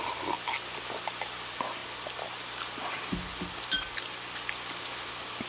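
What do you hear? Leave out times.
Person sipping through a straw from a glass and swallowing.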